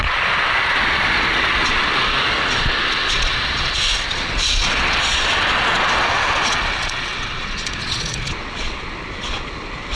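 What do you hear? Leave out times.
Surf breaking and washing up a pebble beach.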